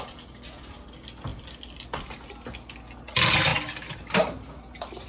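Plastic baby bottles being handled while bottles are made up: scattered light clicks and knocks, a short louder clatter a little past halfway, and a sharp click just after it.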